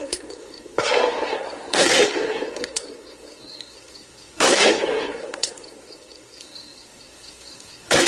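Three shots from a Glock 40 Gen4 MOS 10mm pistol, fired slowly, about 2.5 to 3.5 seconds apart, each ringing out for about a second. A fainter, duller bang comes about half a second in.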